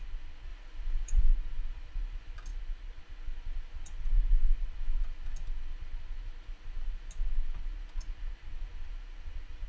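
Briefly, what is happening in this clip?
Computer mouse clicking now and then, about a dozen short, sharp clicks at irregular intervals, over a faint low rumble.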